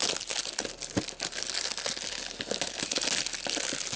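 Clear plastic shrink-wrap being torn and peeled off a fragrance box: a dense run of crinkling and crackling, loudest about three seconds in.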